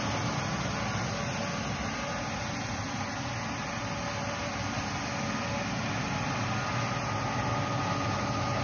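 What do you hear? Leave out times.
Walk-behind floor scrubber running, its vacuum motor giving a steady hum and whine as the squeegee picks up water from a concrete floor.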